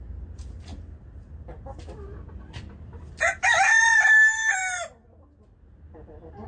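A rooster crowing once, loudly: a short first note, then a long held note that drops away at the end. Hens cluck softly before and after it.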